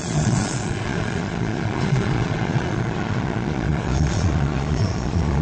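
Freight container train's wagons rumbling and clattering over the rails as the tail of the train moves away down the track.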